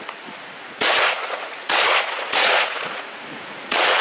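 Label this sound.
gunshots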